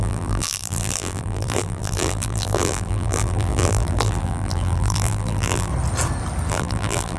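Eating sounds: metal spoons and forks clicking against glass bowls, with chewing and noodles being sucked up. Sharp clicks come throughout over a steady low hum.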